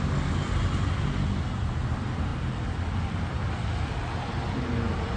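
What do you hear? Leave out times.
Heavy city road traffic: a steady rumble of passing cars and motorbikes.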